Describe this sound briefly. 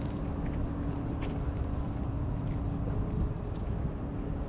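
Steady urban rumble of road traffic, with a low engine drone that shifts pitch a couple of times. Scattered light clicks and taps sit on top.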